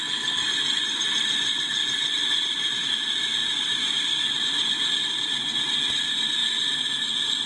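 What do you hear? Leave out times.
Simulated helicopter engine sound from a MrRCSound V4.1 sound system, played through transducers on a foam-block resonator mounted on a quadcopter: a steady, loud engine hum with a high whine.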